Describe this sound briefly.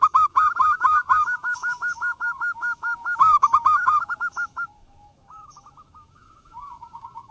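Zebra dove (perkutut) singing.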